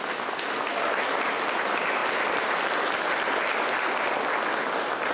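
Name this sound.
audience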